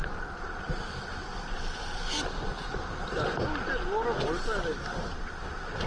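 Small waves sloshing against a plastic kayak hull with light wind on the microphone, a steady low wash of sound. A single sharp knock about three seconds in.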